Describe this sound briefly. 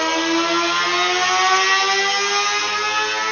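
2014 Suzuki GSX-R 750's inline-four engine, with the catalytic converter deleted and an M4 slip-on exhaust, revving under load on a Dynojet chassis dyno during a tuning pull. The pitch climbs slowly and steadily as the revs sweep up.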